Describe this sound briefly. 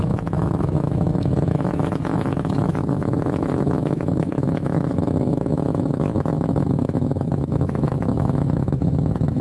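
Engine noise of the Delta IV Heavy's three RS-68 rocket engines climbing after liftoff: a steady, dense rumble.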